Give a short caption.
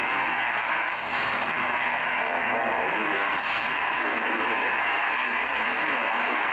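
Shortwave broadcast heard through a Tecsun PL310ET portable receiver's speaker: a weak French-language voice from China Radio International on 13670 kHz, buried in steady loud static hiss.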